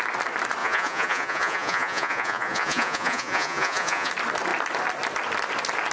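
Audience applauding, dense and steady hand clapping.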